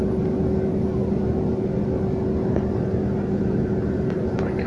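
Steady low background hum holding two constant tones, with one sharp click a little under three seconds in and a few faint ticks near the end.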